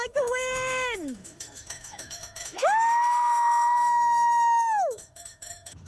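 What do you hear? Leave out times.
Spectator's high-pitched cheering yells: three long calls.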